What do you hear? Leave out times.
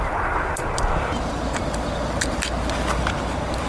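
Sharp clicks from a Daystate Pulsar bullpup air rifle as its loaded 10-shot rotary magazine is seated and the rifle is handled.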